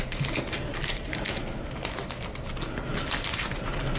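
Playing cards being shuffled and handled on a table: a run of irregular light clicks and flicks, thickest in the first second and a half and again briefly about three and a half seconds in.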